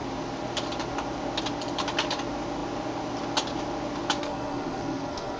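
Computer keyboard being typed on, short keystroke clicks coming in small irregular clusters, over a steady background hum.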